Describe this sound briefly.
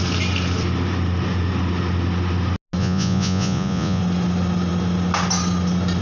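Steady low machine hum throughout.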